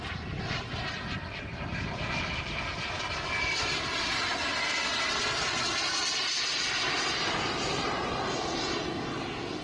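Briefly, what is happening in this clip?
Radio-controlled model jet flying past.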